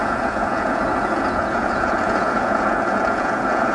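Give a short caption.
Brass camp stove burning under a pot with a steady rushing roar.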